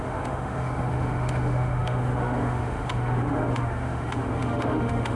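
Steady low engine drone with an even hum, broken by scattered short ticks.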